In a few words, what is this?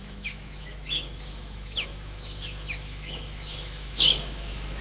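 bird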